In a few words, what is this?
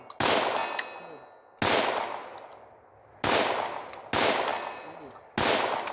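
pistol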